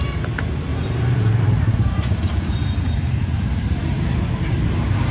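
Steady low rumble of road traffic, with a few faint small clicks as a chrome lighter is handled in its box.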